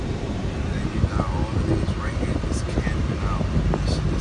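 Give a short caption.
Steady low rumble of a car's engine and tyres heard from inside the cabin while driving, with faint indistinct voices.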